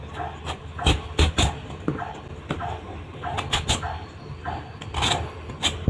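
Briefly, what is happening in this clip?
Vegetable peeler scraping the skin off a raw potato in short, irregular strokes, with some sharper clicks among them.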